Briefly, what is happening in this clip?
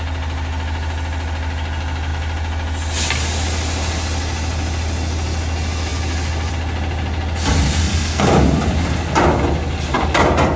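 Autocar WX front-loader garbage truck running at idle.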